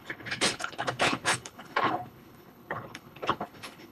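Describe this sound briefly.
Steel mounting bracket, bolts and nuts clinking and knocking together as they are handled and bolted up by hand: irregular sharp metallic clicks, some in quick clusters.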